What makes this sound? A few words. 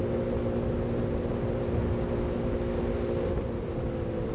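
kart engine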